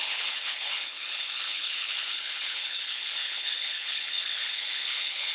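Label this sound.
power tool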